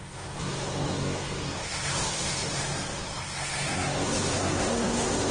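Waves breaking on a shingle beach, a steady rush of surf that swells twice.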